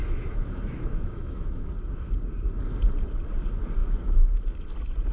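Wind buffeting the microphone in uneven gusts, with sea water washing around a stand-up paddleboard.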